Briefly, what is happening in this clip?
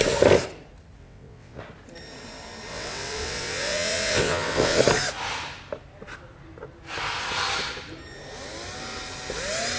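Cordless drill boring 1/4-inch holes through a plastic panel cover. There are about five separate runs, the motor's whine rising as the trigger is squeezed and sagging as the bit cuts through, with short pauses between holes.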